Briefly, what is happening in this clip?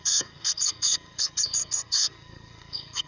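Blue tit nestlings close to fledging, begging from inside the nest box: rapid, high-pitched chirps in bouts.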